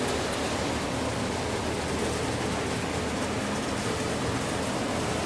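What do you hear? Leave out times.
Corn harvester running at work in a maize field: a steady engine hum with a dense clatter and rush of machinery chopping and handling the stalks.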